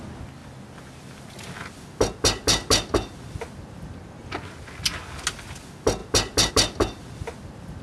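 Knocking on a door: two rounds of quick knocks, about five and then about seven, each knock a sharp rap.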